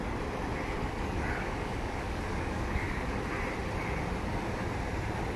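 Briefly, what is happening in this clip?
Steady, fairly loud outdoor background rumble, with a few faint short calls at intervals.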